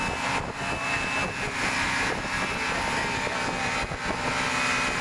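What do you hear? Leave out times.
Motorboat underway at speed: its engine running at a steady pitch under the rush of water off the hull.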